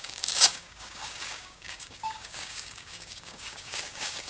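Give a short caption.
Nylon gear belt and its pouches being handled.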